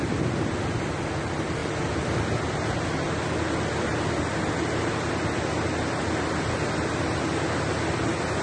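Heavy rain pouring down in a constant rushing hiss, with a steady low hum underneath.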